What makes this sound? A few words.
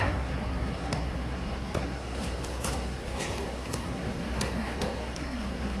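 clicks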